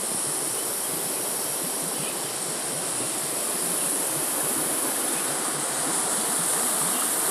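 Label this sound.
insects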